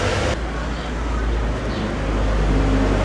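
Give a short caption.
Street sound with a car engine running nearby.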